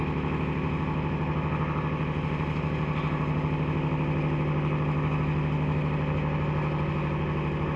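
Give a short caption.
A small cargo ship's diesel engines running steadily, a constant low drone that holds unchanged throughout.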